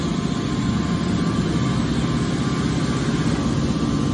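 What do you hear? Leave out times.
Hydraulic power unit of a horizontal scrap steel baler running steadily under load as its cylinders press and eject a bale of scrap metal, a steady machine hum with a few held tones.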